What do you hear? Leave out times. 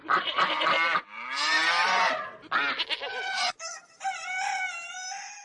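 A quick run of farm-animal calls one after another, with bleating and honking.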